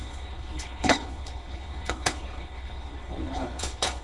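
Steel tongs clinking against a small steel bowl of charcoal as it is lifted out of a pot of biryani after smoking it: a few sharp metal clicks, the loudest about a second in, over a steady low hum.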